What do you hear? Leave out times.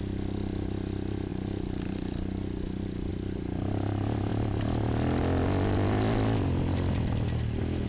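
Bashan 250 quad's single-cylinder engine running under load off-road, the revs rising and falling again and again as the throttle opens and closes.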